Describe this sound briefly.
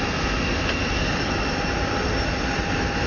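Steady airport ramp noise: a continuous rumble and hiss with a steady high whine from jet aircraft parked on the stands.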